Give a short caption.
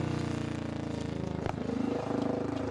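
A speedway motorcycle's 500 cc single-cylinder engine running hard as it laps a dirt oval, its pitch rising and falling over and over.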